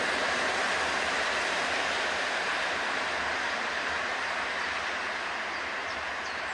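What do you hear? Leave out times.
A 201Eo (ET22-type) electric locomotive running light on its own, its wheels and running gear on the rails, fading steadily as it moves away.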